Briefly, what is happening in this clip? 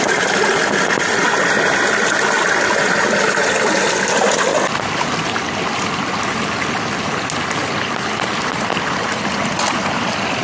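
Shallow stream running steadily over rock.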